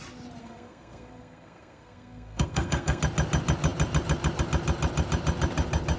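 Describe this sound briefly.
Cat H120 hydraulic hammer on a Cat 320 excavator breaking rock.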